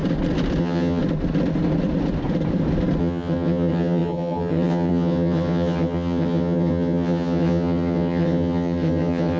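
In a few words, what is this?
roller coaster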